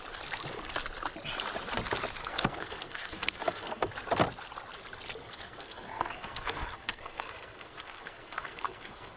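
Water sloshing and splashing around a small fishing boat, with scattered knocks and clicks from the tackle and hull while a hooked trout is played, and a louder thump about four seconds in.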